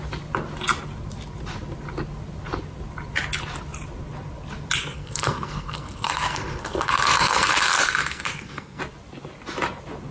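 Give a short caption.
A person chewing and crunching on a crisp lettuce-wrap taco.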